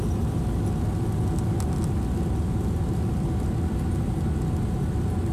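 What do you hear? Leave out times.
Boeing 777-300ER's GE90-115B engines heard from inside the cabin, spooling up to takeoff thrust.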